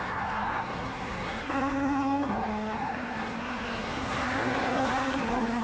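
Class 1 touring car racing engine running at high revs on track, its pitch holding fairly steady with small shifts. The sound changes abruptly near the end.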